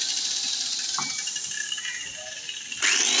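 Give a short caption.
Mains-powered handheld electric power tool running with a hissing whine that slowly fades.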